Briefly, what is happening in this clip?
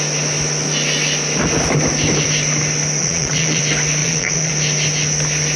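Night insects, crickets, chirping in a steady chorus with evenly repeating pulses, over a constant low hum.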